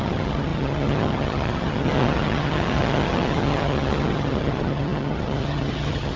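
Sea surf washing on a rocky shore, a steady rush that swells briefly about one and a half seconds in, with wind buffeting the microphone.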